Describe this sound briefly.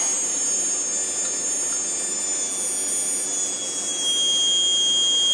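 Small R140 brushed DC motor running unloaded on a bench power supply, a steady high-pitched whine.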